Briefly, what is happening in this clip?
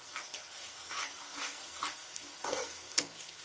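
Chopped green capsicum sizzling in hot oil in a pan while a slotted spatula stirs it, scraping and knocking against the pan at irregular moments over a steady frying hiss.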